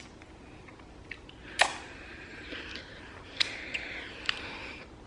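A person eating apple pie: quiet chewing and mouth sounds, with one sharp click about two seconds in and a few softer clicks later.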